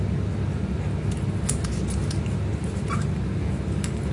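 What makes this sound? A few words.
puppy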